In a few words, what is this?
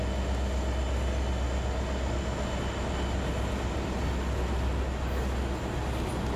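freight train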